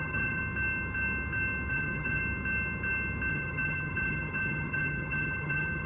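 Railroad crossing bell ringing steadily at nearly three strikes a second, with a low rumble underneath.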